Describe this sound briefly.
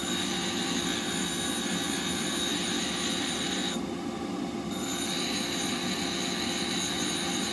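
Bench grinder running steadily while a steel woodturning blade is ground against its white wheel, giving a harsh grinding hiss with sparks. The grinding noise drops out briefly a few times as the steel is lifted off the wheel, leaving the motor's hum.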